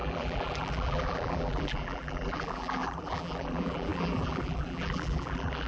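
Wind buffeting the microphone of a helmet camera on a mountain bike rolling down a dirt trail, over steady tyre noise on dirt and leaves. A few sharp rattles from the bike come through, about one and a half, two and a half and five seconds in.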